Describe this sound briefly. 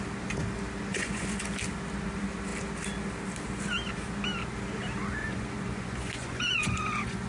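Four-week-old kittens mewing.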